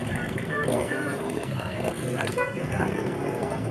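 Several people talking at once over a steady bed of engine and traffic noise.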